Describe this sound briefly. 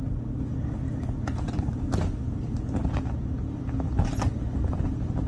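A kitten's paws scuffling and tapping on a quilted bedspread as it pounces on a small toy: faint scattered rustles and light taps over a steady low hum.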